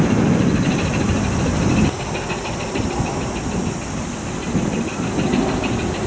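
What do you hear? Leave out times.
Coastal cargo ship under way, its diesel engine a steady low rumble under a continuous hiss of wind and water.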